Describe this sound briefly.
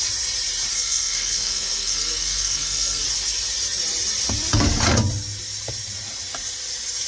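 Kitchen tap running into a stainless steel sink as raw steak is rinsed.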